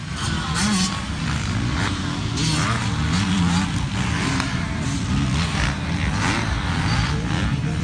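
Several motocross dirt bike engines running at race speed, their pitch rising and falling as the riders work the throttles.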